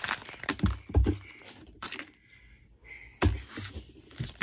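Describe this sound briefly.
Paper and plastic packaging crinkling and rustling as it is handled and unfolded, in irregular bursts with a few sharp taps.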